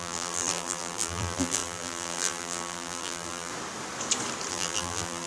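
Eating sounds while chewing grilled chicken: scattered wet mouth clicks and smacks, irregular and close, over a steady hiss.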